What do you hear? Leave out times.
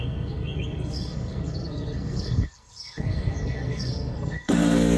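Small birds chirping, with a few brief gaps.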